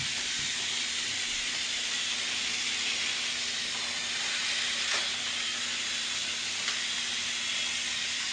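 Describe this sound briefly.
Motorized toy trains running on plastic track: a steady whirring hiss over a steady low hum.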